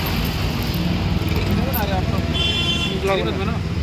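Roadside street traffic noise: a steady low rumble of vehicles, with voices in the background and a brief high-pitched tone a little past halfway.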